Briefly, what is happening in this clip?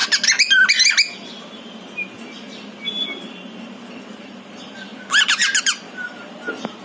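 Pied male cockatiel calling for its partner.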